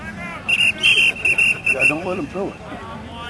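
A referee's whistle blown in a string of short, shrill blasts starting about half a second in and lasting about a second and a half. Spectators' voices are heard before and after it.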